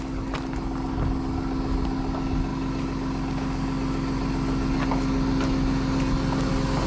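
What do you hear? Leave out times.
Tow truck engine running with a steady droning hum that grows gradually louder.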